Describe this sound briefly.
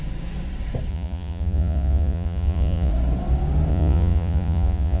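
Steady low rumble of a car being driven through city traffic, engine and tyre noise.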